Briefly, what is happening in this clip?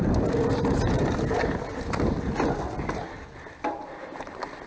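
Mountain bike descending a rough enduro trail: tyres rolling over dirt and rocks while the bike rattles and clatters, picked up by a chest-mounted action camera.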